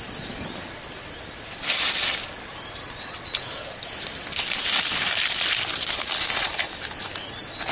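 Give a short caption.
Bursts of rustling and crackling from dry sticks and leaves being handled and fed into a small wood campfire.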